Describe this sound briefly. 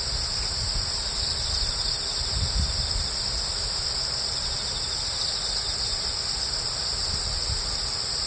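A steady, high-pitched chorus of insects chirring without a break.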